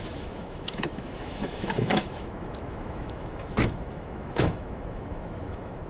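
A small hatchback's tailgate and driver's door slammed shut: two sharp thuds under a second apart, about halfway through. Before them come a few lighter clunks as a spare wheel is loaded into the boot.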